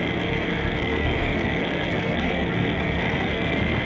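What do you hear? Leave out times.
T-Rex 500 electric RC helicopter heard from its onboard camera: the motor, drivetrain and rotor run with a steady high whine over a rough buzzing drone, unchanging in pitch and loudness.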